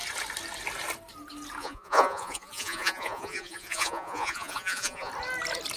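Water poured from a small vessel into a plastic basin, then hands swishing and squeezing chopped chicken liver pieces in the water to wash them, in irregular splashes.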